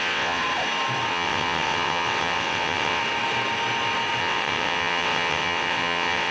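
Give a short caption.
Precision Matthews PM-727M CNC mill milling aluminium angle.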